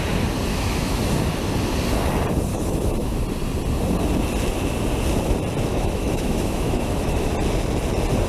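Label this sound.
wind noise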